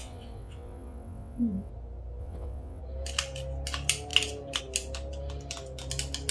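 A knife clicking and scraping against a garlic press as crushed garlic is cleared from it: a quick, irregular run of sharp clicks that starts about halfway through, over a low steady hum.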